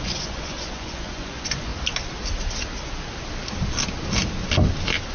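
Paper being folded and handled by hand on a tabletop: light rustles and scattered small clicks, with one louder knock a little before the end.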